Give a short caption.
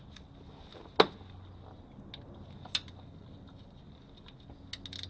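Scattered sharp metallic clinks and clicks from hand tools and bolts.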